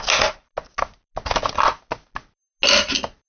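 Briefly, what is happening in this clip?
Batteries being pushed into the open battery compartment of a hard plastic DX Genesis Driver toy belt: clusters of sharp plastic clicks and rattles, with pauses between them.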